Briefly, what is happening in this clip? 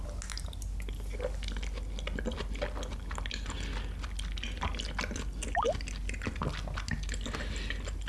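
Close-miked wet chewing of raw beef tartare, with many small sticky mouth clicks and smacks throughout.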